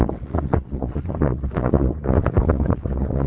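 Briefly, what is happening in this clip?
Wind buffeting the camera microphone.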